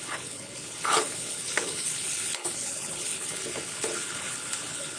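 Metal spoon stirring a bell pepper bhaji in a frying pan, with a few scrapes of the spoon against the pan over a steady sizzle of the vegetables cooking.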